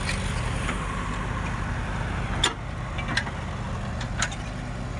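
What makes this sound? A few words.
backhoe loader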